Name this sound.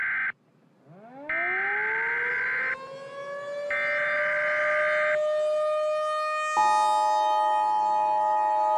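siren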